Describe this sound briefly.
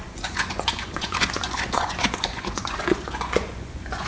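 A Weimaraner crunching and chewing a mouthful of raw cabbage leaf with irregular wet crunches.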